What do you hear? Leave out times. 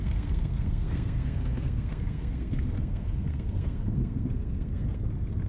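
A car driving on a snow-covered road, heard from inside the cabin: a steady low rumble of engine and tyre noise.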